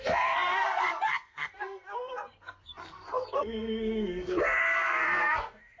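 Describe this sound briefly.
People screaming in fright and laughing.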